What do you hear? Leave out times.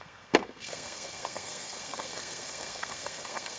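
A kitchen knife cutting peeled potatoes on a wooden chopping board.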